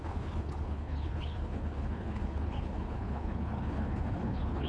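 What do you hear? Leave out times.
Garden ambience.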